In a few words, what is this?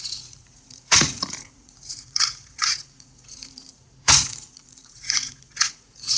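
airsoft gun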